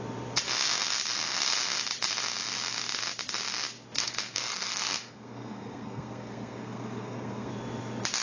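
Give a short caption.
MIG welder tack-welding a steel strip onto a snowblower's steel scraper blade.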